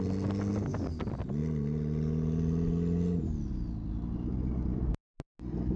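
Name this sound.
car engine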